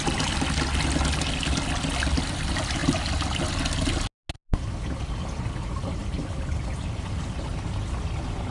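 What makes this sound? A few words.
water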